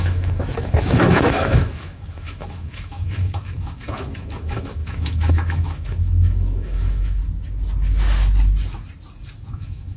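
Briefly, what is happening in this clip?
Scattered knocks, clanks and handling noises from hand work fitting a car gearbox into place.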